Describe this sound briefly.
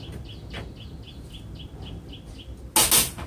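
BBS U4100 wireless handheld microphones being handled and set down, each knock picked up and played through the karaoke sound system with an echo trailing after it.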